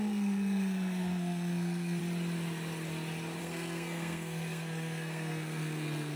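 Small 4x4's engine held at high revs as it ploughs through deep mud with its wheels spinning. The engine note sinks slightly as the mud drags on it, holds steady, then drops and wavers just before the end.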